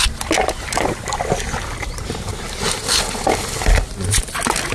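Soft, scattered taps and rustles of hands picking up and setting down green chillies on a steel plate.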